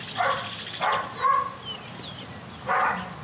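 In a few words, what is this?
dog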